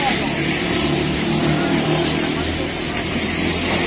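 A motor hums steadily, with a constant high hiss over it and voices talking in the background.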